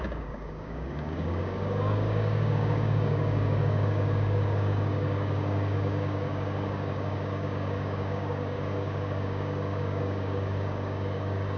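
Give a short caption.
Car engine revved by a foot on the accelerator, heard from inside the car.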